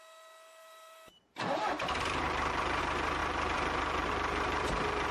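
Tractor engine starting with a few clicks, then running steadily with a rapid low pulse, and cutting off suddenly about five seconds in.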